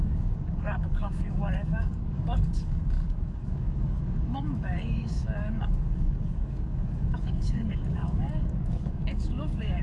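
Steady engine and road rumble inside the cabin of a moving car, with voices talking over it at intervals.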